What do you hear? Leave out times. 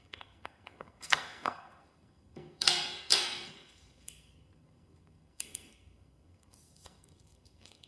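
Handling sounds from a slime-filled rubber balloon being squeezed.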